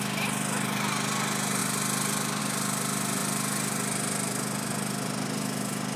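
Small engine of a riding lawn mower running at a steady speed as it drives along.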